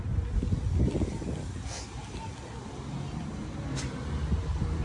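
Wind buffeting a phone's microphone outdoors: an uneven low rumble that swells and fades, with faint street noise behind it.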